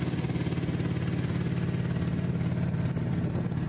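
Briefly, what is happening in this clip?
Engine of a motorized wooden outrigger boat running steadily while the boat travels.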